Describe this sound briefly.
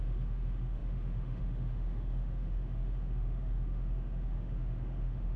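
Tractor engine running steadily, heard from inside the cab.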